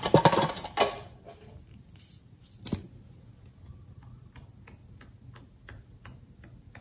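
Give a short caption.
Glossy slime being pressed and poked with a small tool, giving sticky crackling clicks in bursts.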